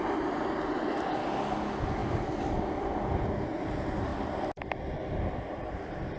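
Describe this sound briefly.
Steady outdoor ambience with wind buffeting the microphone in irregular low rumbles.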